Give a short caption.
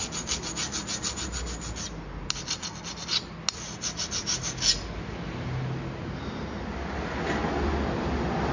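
A hardness-test file (a Tsubosan HRC65 file) scraped in quick back-and-forth strokes across the edge of a hardened 80CRV2 high-carbon steel knife blade, as a file test of the blade's hardness. There are several runs of rapid rasping strokes, with a few single sharp ticks of metal on metal between them, over a steady low hum.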